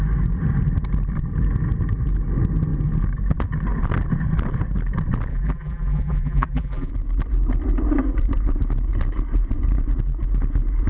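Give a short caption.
Mountain bike riding over a rough dirt trail: wind buffeting the action camera's microphone, with frequent rattles and knocks from the bike jolting over bumps.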